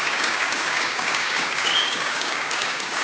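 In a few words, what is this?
applause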